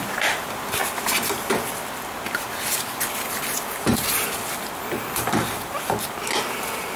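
A few scattered light knocks and rubbing sounds of a gloved hand and tool handling parts in a car's engine bay, the loudest knock about four seconds in.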